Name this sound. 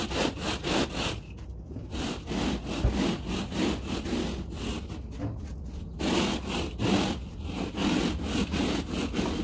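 carpet scrubbing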